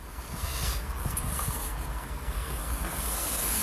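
Rushing noise with a low rumble from wind and handling on the camera's microphone, growing gradually louder toward the end.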